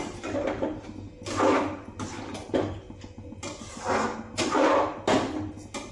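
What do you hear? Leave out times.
Metal ladle stirring and scraping in a steel kadai of gravy, with irregular scrapes and clinks throughout, under a low steady hum.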